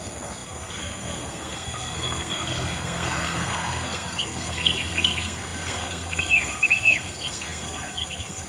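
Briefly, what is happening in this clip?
Rural outdoor ambience.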